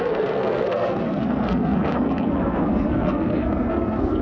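Jet noise from a McDonnell Douglas F-15C Eagle's twin turbofan engines as it flies its display, a loud steady roar whose pitch falls over the first couple of seconds as the jet passes.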